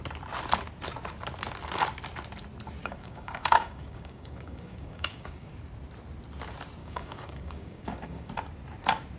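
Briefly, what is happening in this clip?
Clear plastic resealable bag crinkling in short, irregular crackles as hands work a lock cylinder inside it.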